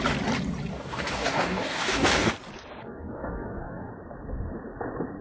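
Two dogs splashing and stepping about in shallow, muddy pond water, a rapid run of splashes loudest in the first two and a half seconds, then quieter.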